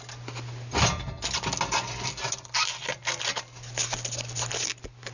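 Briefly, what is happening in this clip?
Irregular metallic clinks, scrapes and knocks of tools and sheet-metal parts being handled inside a gas oven's burner compartment.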